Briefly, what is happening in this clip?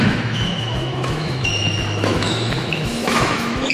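Badminton play on a hardwood court: sneakers squeaking on the floor in many short, high squeaks, with several sharp clicks of rackets striking shuttlecocks, echoing in a large hall.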